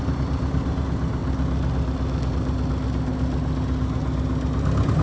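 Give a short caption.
Piper Super Cub's piston engine and propeller running at low power, heard from inside the cabin while taxiing on grass.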